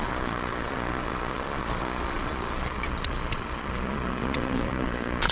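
Steady city street traffic, with a vehicle engine rising in pitch about three and a half seconds in. A little before the end, one sharp click: the Bronica medium-format film camera's shutter firing.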